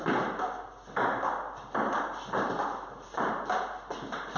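Table tennis rally: the celluloid ball clicks alternately off the paddles and the table, about three sharp clicks a second, each with a short echo.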